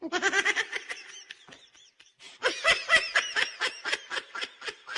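High-pitched human laughter: two fits of rapid giggling pulses, the second starting about two and a half seconds in after a brief lull.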